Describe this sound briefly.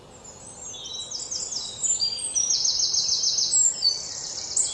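Small birds chirping and trilling, several at once, in rapid high-pitched runs of notes that come in waves over a faint steady background hiss.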